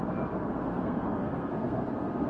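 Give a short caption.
Continuous dense din of a fireworks display.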